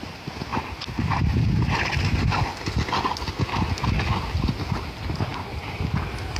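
Rhythmic hoofbeats of a ridden horse on sand arena footing, loudest about one and a half seconds in as the horse passes close, then softer as it moves away.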